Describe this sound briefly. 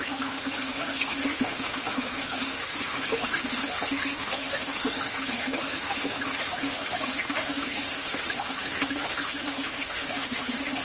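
Water running steadily into an above-ground koi pond, with a steady low hum underneath.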